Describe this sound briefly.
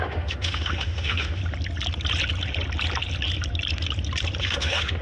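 Live carp thrashing in a plastic tub of water, a quick run of splashes and sloshing with hands moving among them.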